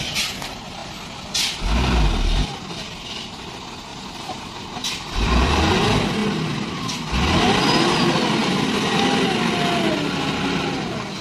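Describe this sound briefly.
Diesel engine of a heavily loaded Mitsubishi Fuso dump truck revving hard under load while climbing a slippery mud slope. The engine speed rises in short surges.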